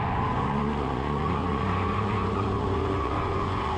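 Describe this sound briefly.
Ford SN95 Mustang drift car's engine revving high, its pitch rising and falling as the car slides, with tyres screeching, heard from inside the cabin.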